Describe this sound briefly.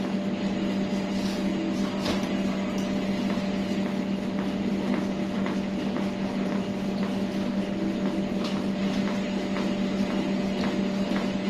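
A steady mechanical hum with an even hiss, like a room appliance running.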